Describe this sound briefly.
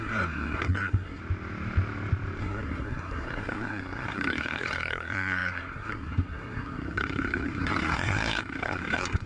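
Honda TRX450R race quad's single-cylinder four-stroke engine revving up and down hard under race throttle, with frequent knocks and rattles from the machine crossing rough ground.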